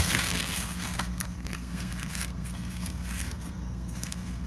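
Maternity pads and their plastic wrapper being handled and shifted about: a knock at the start, then soft crinkling and rustling that thins out to scattered faint rustles, over a steady low hum.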